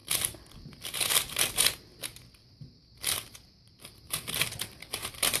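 A 3x3 speed cube being turned fast through the V-perm algorithm: quick runs of plastic clicking and clacking layer turns, several bursts with short pauses between them.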